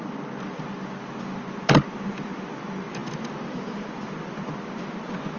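Computer keyboard keystrokes while a name is typed: one sharp key click about two seconds in, a few faint ticks, and two quick clicks near the end, over a faint steady background hum.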